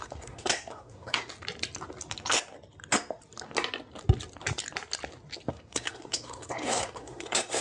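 Close-miked eating sounds of a person eating freshwater snails and rice by hand: wet chewing, lip smacks and sucking the meat from a snail shell, heard as a rapid, irregular run of sharp clicks.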